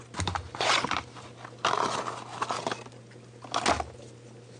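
Small cardboard box and its packaging being handled and pulled open, giving a handful of short crinkling and crunching sounds, the loudest about two seconds in.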